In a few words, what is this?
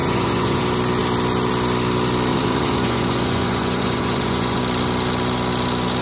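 engine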